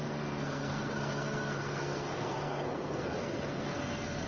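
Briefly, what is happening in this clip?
A motorboat's engine runs steadily under way, with water rushing past the hull.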